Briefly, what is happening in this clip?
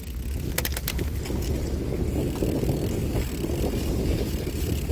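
Bicycle rolling over a rutted dirt and gravel track: a steady rumble of tyres and rattle of the bike, with a few sharp knocks from bumps.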